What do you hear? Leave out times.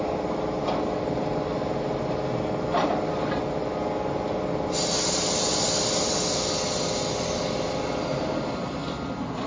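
Greater Anglia electric multiple unit standing at the platform.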